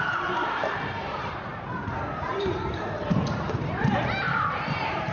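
A basketball bouncing on a hardwood gym floor during play, with sneakers squeaking and players and spectators calling out, all echoing in the gym. A few short squeaks come about four to four and a half seconds in.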